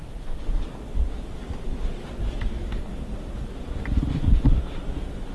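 Low rumbling handling and wind noise on a handheld camera's microphone as it is carried through a house, with a few faint taps, likely footsteps. There is a louder patch of rumble about three and a half seconds in.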